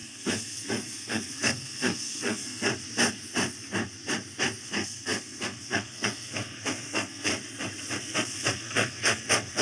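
Battery-operated toy steam train running on its track, with a steady steam-engine chuffing and hiss of about two and a half chuffs a second.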